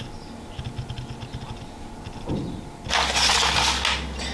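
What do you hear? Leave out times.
Boiled mussel shells clattering and scraping against a stainless steel tray as hands move them.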